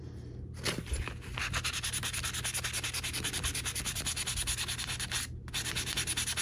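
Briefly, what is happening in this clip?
A sanding sponge rubbed quickly back and forth along the edge of a strap, smoothing dried base-coat edge paint and taking down small lumps.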